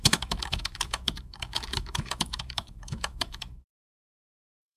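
Rapid computer keyboard typing, a fast run of key clicks, cutting off abruptly nearly four seconds in.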